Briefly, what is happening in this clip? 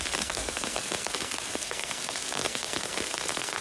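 Heavy rain falling on an umbrella, a dense steady hiss packed with separate drop hits close by.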